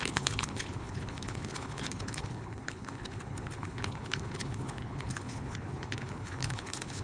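Foil-laminate MRE cheese spread pouch crinkling and crackling as it is kneaded by hand, with irregular small crackles throughout.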